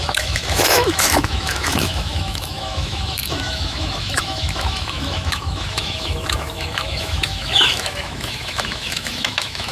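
Close-miked eating sounds: wet chewing, lip smacks and sharp mouth clicks as pieces of curried meat are pulled apart by hand and chewed.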